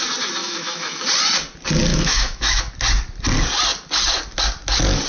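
Cordless drill driving drywall screws into the sub box, run in short bursts about twice a second from about two seconds in.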